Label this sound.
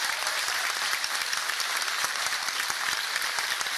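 applause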